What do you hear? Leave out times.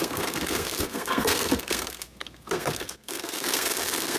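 Packaging being torn open by hand: scissors snipping and tearing through packing tape and a cardboard box.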